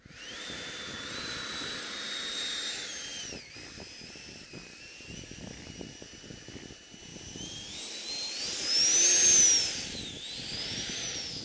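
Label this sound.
model jet engine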